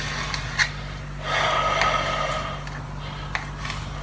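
Knife slicing raw turkey breast on a cutting board, with a few soft taps of the blade on the board, and a long breath out about one and a half seconds in. A low steady hum runs underneath.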